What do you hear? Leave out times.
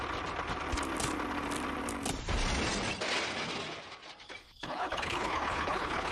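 An engine running steadily, with a few sharp clicks and knocks over it.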